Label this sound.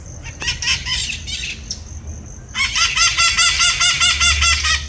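parakeet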